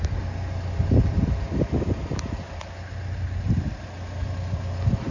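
Caterpillar 320 excavator's diesel engine idling steadily, with wind buffeting the microphone in gusts.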